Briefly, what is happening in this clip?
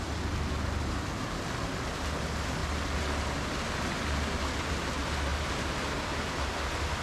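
A steady rushing noise that grows a little louder, with wind rumbling on the microphone.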